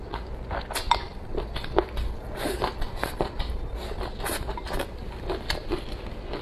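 Close-miked eating: wooden chopsticks clicking and scraping against a porcelain rice bowl as rice and kelp strips are scooped into the mouth, with moist chewing. The clicks come irregularly, several a second.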